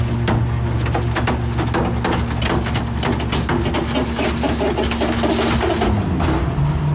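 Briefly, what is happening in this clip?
McNeilus rear-loader garbage truck's hydraulic packer running under a steady engine hum as its blade crushes white fabric-covered bulky furniture, with a run of sharp cracks and snaps as the load gives way.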